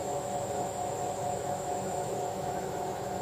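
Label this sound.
room tone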